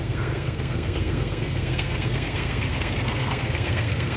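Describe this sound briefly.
A small motorcycle engine runs steadily with a low rumble, and distant voices chatter over it.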